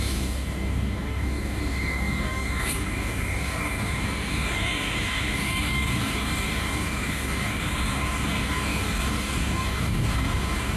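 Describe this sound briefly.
Diode laser engraver running: a steady whirring hum with a high, steady whine, from the laser module's cooling fan and the gantry drive as the head rasters over a stainless steel nameplate.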